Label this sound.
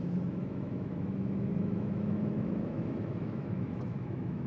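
car interior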